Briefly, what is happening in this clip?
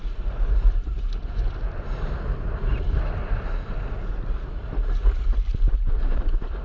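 Wind buffeting the microphone over choppy sea water sloshing against a stand-up paddleboard, a steady rushing noise with a heavy low rumble.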